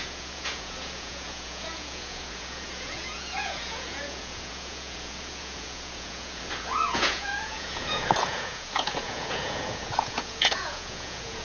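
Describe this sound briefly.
Workbench room tone.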